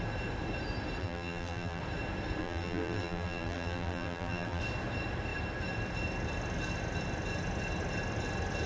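Diesel freight locomotives running slowly toward the listener: a steady low engine rumble, with a thin steady high tone and a few faint clicks over it.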